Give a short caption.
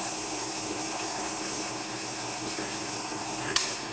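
Hardinge HLV toolroom lathe running under power, its 1.5 hp three-phase motor and spindle drive giving a steady, layered whine, with the carriage power feed engaged.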